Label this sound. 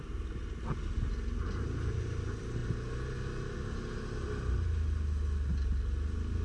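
ATV engine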